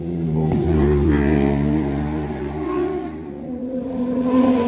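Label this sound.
motorcycle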